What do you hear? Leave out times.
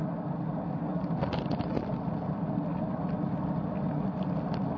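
Wind rushing over a bike-mounted camera's microphone on a road bike climbing at about 25 km/h, mixed with tyre and road rumble.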